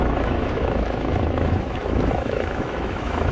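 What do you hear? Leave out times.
Several Airbus EC135 and H145 twin-turbine police helicopters running close by as they hover and come in to land: loud, steady rotor noise with a high turbine whine above it.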